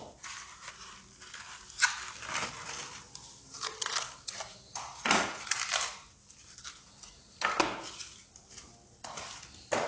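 Reformed gym chalk blocks being broken and crushed by hand: crunchy, crumbling cracking, with several sharper cracks a few seconds apart.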